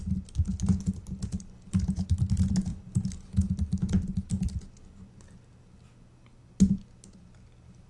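Typing on a computer keyboard: quick runs of keystrokes for about the first five seconds, then a pause and one louder single key press near the end.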